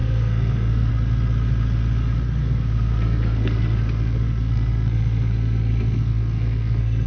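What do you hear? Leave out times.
Sany excavator's diesel engine running steadily.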